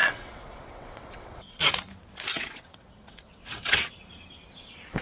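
A glass bottle set down on a stone slab with a short knock, then four separate rasping strokes of a small hand saw cutting into a wooden rail.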